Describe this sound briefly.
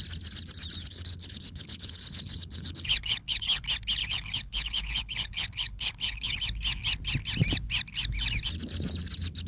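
Nestling birds begging: rapid, continuous high-pitched chirping that runs on with little break.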